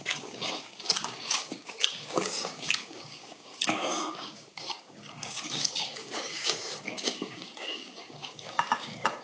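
Close-up eating sounds: chewing and lip-smacking, with chopsticks and metal spoons clicking against stainless steel bowls as fish is picked apart and eaten.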